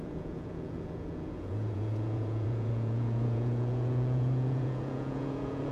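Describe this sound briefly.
Car engine and tyre noise heard from inside the cabin while accelerating onto an expressway.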